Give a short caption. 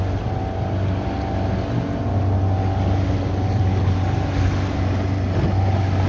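Motor of a small open boat running steadily while the boat is under way, a constant low drone.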